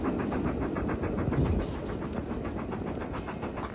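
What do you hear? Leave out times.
Steam train running, heard from a carriage window.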